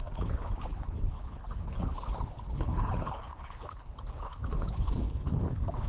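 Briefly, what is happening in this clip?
Double-bladed kayak paddle stroking through the water, the blades dipping and splashing in a slow rhythm, over a low rumble of wind on the microphone.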